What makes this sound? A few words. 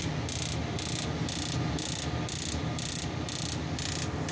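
furnace igniter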